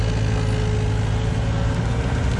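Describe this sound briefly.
Heavy-equipment engine running steadily at a constant speed, with a low hum and a slightly wavering higher tone.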